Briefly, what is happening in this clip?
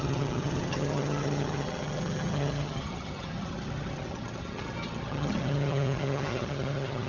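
Engine of a homemade front loader running under load while the bucket scoops and lifts sand.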